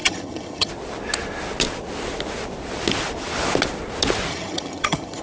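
About a dozen sharp, irregular knocks and taps from a knife chipping a chaga growth off a frozen birch trunk.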